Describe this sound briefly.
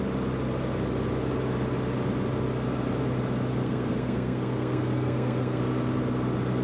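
Piston engine and propeller of a single-engine light aircraft heard inside the cockpit.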